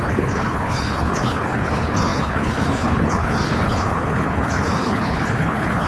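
Small birds chirping in short repeated calls over a steady low rumble.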